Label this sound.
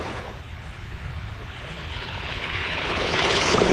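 model train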